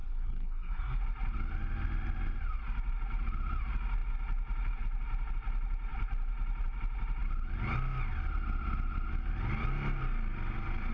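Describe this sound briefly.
Sport motorcycle engine running hard at speed, with heavy wind rush on the camera's microphone.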